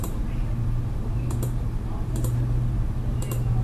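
Computer mouse clicking, about four sharp clicks roughly a second apart, placing balloon annotations, over a steady low hum.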